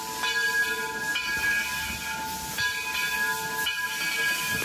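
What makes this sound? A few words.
steam locomotive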